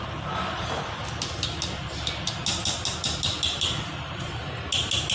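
Whisk stirring a milky orange-and-jelly mixture in a plastic bowl, its wires clicking against the bowl: a few light taps, then a quick run of about eight, and three more near the end.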